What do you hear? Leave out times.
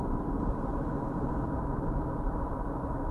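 Steady low rumble of a car driving, heard from inside the cabin by a dashcam.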